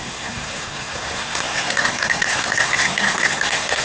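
Pork and curry-paste sauce simmering in a wok: the thick sauce bubbles and spits, with a rapid run of crackling pops that starts about one and a half seconds in.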